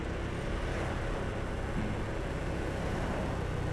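Steady vehicle and road noise from riding along a city street: an engine running under a dense, even rumble.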